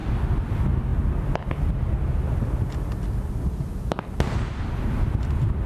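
Aerial firework shells bursting: a sharp crack right at the start, two more about one and a half seconds in and two near the end, over a constant low rumble.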